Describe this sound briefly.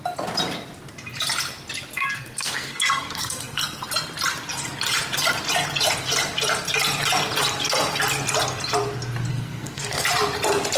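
A saucepan set down on a gas-stove grate with a sharp knock.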